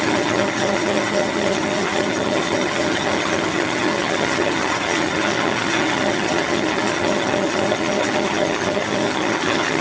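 Metal lathe running steadily, turning a cast brass bar while the tool takes a light skim cut along it under power feed.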